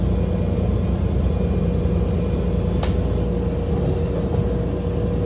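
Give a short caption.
City transit bus heard from inside: its drivetrain whine falls as the bus slows to a stop, the engine idles steadily at the stop.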